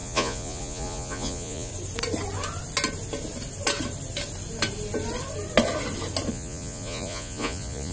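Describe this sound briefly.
Metal spoon stirring and scraping frying onions and spices in an aluminium pressure cooker.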